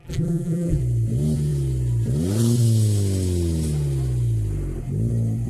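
Volkswagen Polo with its muffler removed (straight pipe past the catalytic converters), its engine revved from idle in several quick blips. Each rev climbs fast and sinks back slowly through a loud, open exhaust note.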